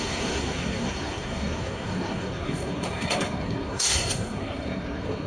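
Egg whites sizzling in hot coconut oil in a non-stick frying pan: a steady hiss that slowly eases off. A sharp clatter a little past three and a half seconds in is the loudest sound.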